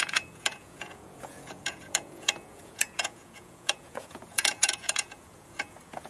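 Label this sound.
spanner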